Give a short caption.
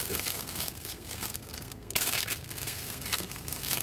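Paper sandwich wrapper crinkling and rustling with many quick crackles as hands unwrap a sub sandwich.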